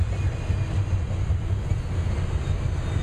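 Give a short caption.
Double-stack intermodal container well cars rolling past: a steady, low rumble of steel wheels on the rails.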